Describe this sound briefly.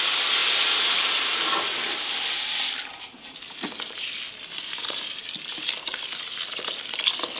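Wheat grains being washed by hand in water in a large aluminium basin: a long rush of water pouring in.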